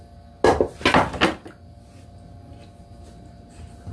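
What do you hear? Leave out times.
Kitchenware being handled.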